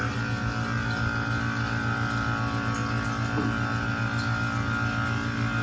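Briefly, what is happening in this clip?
Steady electric hum of a small pump running, with a fast even buzz and a few fixed tones.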